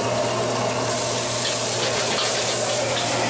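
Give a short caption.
Steady roar of a commercial wok-burner kitchen.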